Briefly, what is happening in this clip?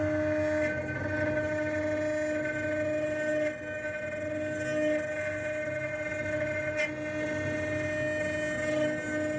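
A 6090 CNC engraving machine's spindle running with a steady high whine while its bit carves a wooden log turning on the rotary axis.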